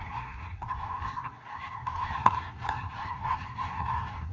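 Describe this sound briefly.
Metal spoon stirring hot chocolate in a metal canteen cup.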